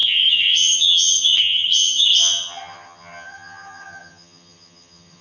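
Caged sulingan songbird singing one loud phrase of quick, clear repeated whistled notes lasting about three seconds, followed by a fainter, lower drawn-out call.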